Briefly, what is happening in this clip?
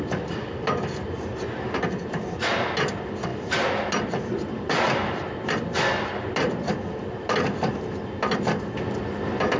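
A steel combination wrench knocking and clanking on the air-line fittings of a Mercedes truck's air dryer.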